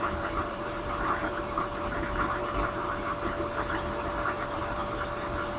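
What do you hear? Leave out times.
Drill press spinning a sanding drum, running with a steady whine. A briar pipe bowl is pressed against the drum and shaped, and the rasp of wood being sanded swells and fades as the pipe is worked and lifted away.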